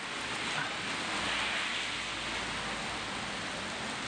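Heavy rain pouring down onto wet pavement, a steady hiss.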